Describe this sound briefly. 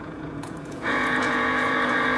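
A few faint clicks.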